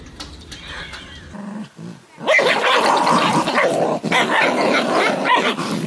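Two dogs play-fighting, growling and barking in a dense, continuous run that starts about two and a half seconds in and stops shortly before the end. Only faint sounds come before it.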